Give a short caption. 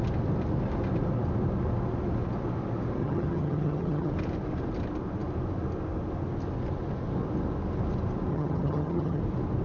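A Ford Focus 1.4 running along the road, heard from inside the cabin: a steady petrol four-cylinder engine note over tyre and road rumble.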